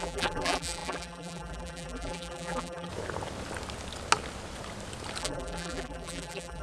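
Soup boiling hard in a metal pot, a steady bubbling hiss, while a wooden spoon stirs it. Scattered clicks run through it, with one sharp knock about four seconds in.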